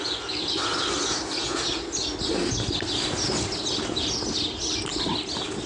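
Small birds chirping steadily from the street's hedges and gardens, with the walker's footsteps on the pavement.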